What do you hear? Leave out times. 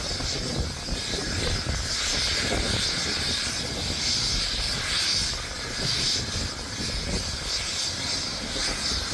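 Eurocopter EC135 air-ambulance helicopter running on the ground with its rotor turning: a steady high turbine whine over the rotor's rumble, swelling and easing slightly.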